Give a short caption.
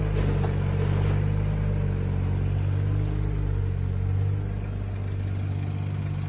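Komatsu mini excavator's diesel engine running steadily at close range.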